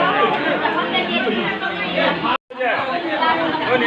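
Chatter of many people talking at once, broken by a brief silent gap about two and a half seconds in.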